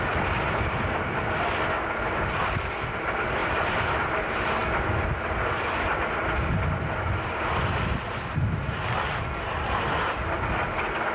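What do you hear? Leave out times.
Fiatagri 180-90 tractor's diesel engine running steadily under load, driving a rear-mounted Rotor stump grinder that chews a stump into wood chips.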